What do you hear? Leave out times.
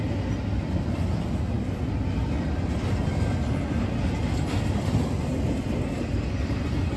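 CSX intermodal freight train passing at close range: a steady rumble of wheels and cars on the rails.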